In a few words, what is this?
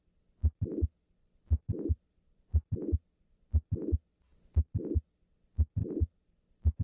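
heartbeat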